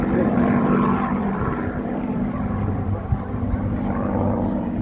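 Propeller-driven aircraft flying overhead, a steady engine drone.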